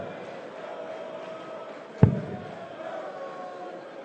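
A steel-tip dart strikes the bristle dartboard with a single sharp thud about two seconds in, the second of a three-dart visit. An arena crowd hums steadily underneath.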